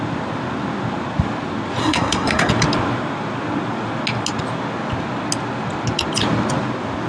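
Typing on a laptop keyboard: a quick run of about six soft keystrokes about one and a half seconds in, a pair near the middle and a few more near the end, over faint room tone.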